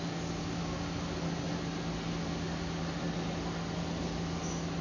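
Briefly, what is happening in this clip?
Steady low hum of a powered-up Romi C420 CNC lathe standing idle with its spindle stopped.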